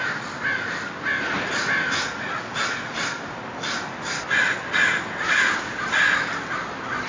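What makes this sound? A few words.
crow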